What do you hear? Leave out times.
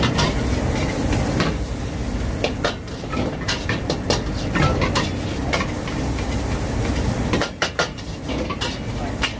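Rice being stir-fried in a wok over a high gas flame: a metal spatula scraping and clanking against the wok in quick, irregular strokes, over continuous sizzling and a steady low rush. This is crab fried rice being wok-fried over very high heat.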